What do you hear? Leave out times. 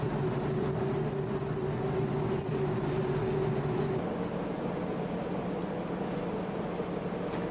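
Boat engine droning steadily under way, with the rush of the wake and wind.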